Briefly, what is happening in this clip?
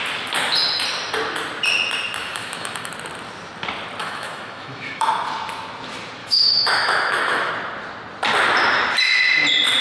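Table tennis ball being hit back and forth with paddles and bouncing on the table in rallies, a run of sharp clicks with short ringing tones. Between the rallies come pauses and looser clusters of lighter ticks.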